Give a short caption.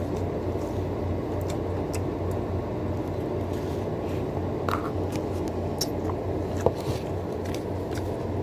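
Close-miked eating: noodles with chopped tomato and onion being chewed and slurped, with scattered light clicks of chopsticks against the metal plate, over a steady low hum.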